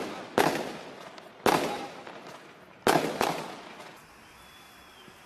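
Three sharp bangs roughly a second apart, each dying away over about a second.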